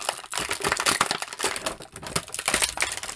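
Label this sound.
plastic packaging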